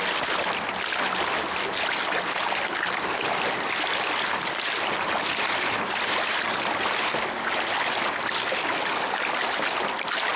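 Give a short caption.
Kayak paddling close on the water: steady lapping and trickling against the hull.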